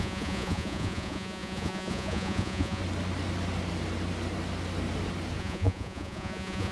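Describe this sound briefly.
Fishing boat's engine running with a steady low hum, under a rushing of water and wind on the microphone.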